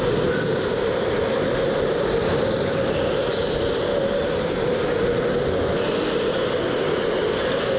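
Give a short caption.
Electric go-karts running flat out on an indoor track: a steady motor whine that wavers up and down with speed, with repeated short tyre squeals through the corners.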